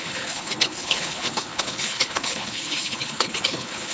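Metal ladle scraping and clinking against a steel wok in quick, irregular strokes while the food is stir-fried, over a steady rush of the gas burner and sizzling.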